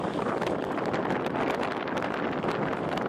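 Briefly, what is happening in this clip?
Steady wind rush on the microphone mixed with a rapid patter of small knocks and rattles from a bicycle riding over a bumpy, uneven road surface.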